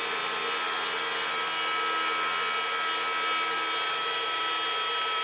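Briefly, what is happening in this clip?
Spindle motor of a 3018 Pro desktop CNC router running steadily, a constant hum with several high whining tones, as the bit runs an arc cut in basswood.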